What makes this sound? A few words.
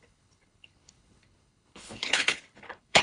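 tableware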